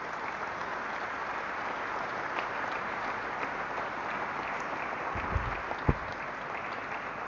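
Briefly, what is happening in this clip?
Audience applauding steadily as a continuous patter of many hands clapping.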